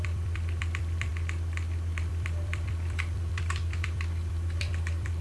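Typing on a computer keyboard: irregular key clicks, a few a second, over a steady low hum.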